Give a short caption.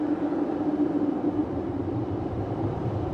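London Underground Jubilee line 1996 Tube Stock train running underground, heard from inside the carriage.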